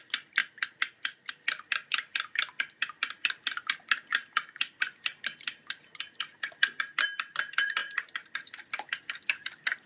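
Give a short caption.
Raw eggs beaten by hand with a fork in a ceramic bowl.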